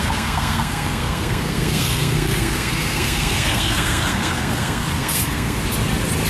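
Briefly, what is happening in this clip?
Steady traffic noise of a busy street.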